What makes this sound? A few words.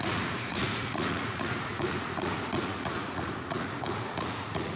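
basketball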